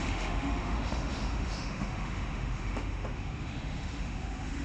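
Steady low rumble of road traffic going by, with a few short bird chirps about a second in.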